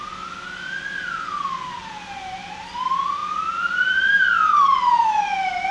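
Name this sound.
siren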